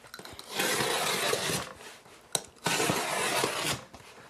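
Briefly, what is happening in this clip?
A tool scraping along a large sheet of stiff brown paper, and the paper rustling as it is creased and bent, in four long rasping strokes.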